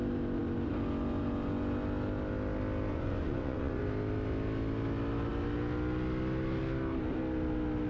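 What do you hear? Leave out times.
KTM 890 Duke's parallel-twin engine heard from the rider's position while riding, its pitch climbing under throttle and dropping off repeatedly as the bike accelerates and slows through a run of bends.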